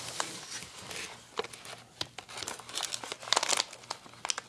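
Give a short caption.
Shiny wrapping paper of a cookie pack crinkling and tearing as it is unwrapped by hand, with a thin plastic cookie tray crackling as it is pulled out.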